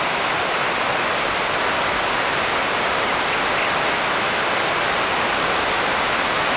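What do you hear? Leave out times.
Forest ambience: a steady, even rushing hiss with brief, high chirps and trills from small birds scattered through it.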